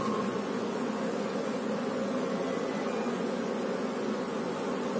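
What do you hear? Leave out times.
Steady buzzing of an opened Apis cerana (Asian honey bee) colony as its frames are handled.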